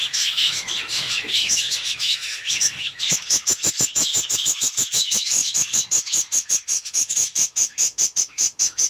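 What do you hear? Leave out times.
A colony of budgerigars chattering and squawking, many birds calling at once in a dense, continuous warble.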